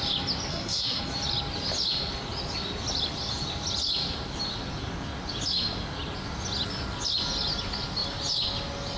Berlin: Vermessungspunkt Maybachufer / Bürknerstraße - Klangvermessung Kreuzkölln ::: 04.07.2010 ::: 06:47